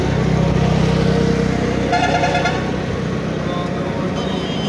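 Road traffic: a motor vehicle's engine rumbles past, and a vehicle horn honks once briefly about two seconds in.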